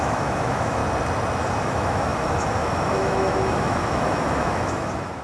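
Steady outdoor background rumble by the railway tracks, with a few faint high chirps, fading out at the end.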